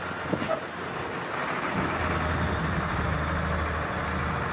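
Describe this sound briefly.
Ford LNT8000 roll-off truck's engine running steadily.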